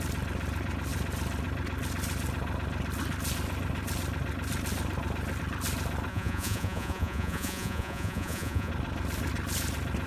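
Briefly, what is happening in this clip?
A boat's engine running steadily at an even speed, a low drone with many steady tones above it and light irregular clicking over the top.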